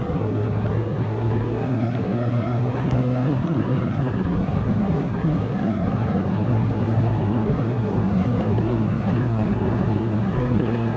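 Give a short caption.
Heavy wind rush on an outside-mounted camera's microphone along with road noise from a vehicle at speed.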